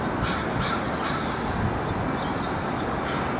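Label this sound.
bird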